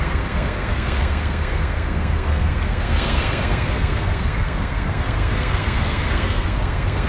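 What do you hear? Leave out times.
Wind rumbling steadily on a GoPro Hero 9's microphone over an even hiss of rain.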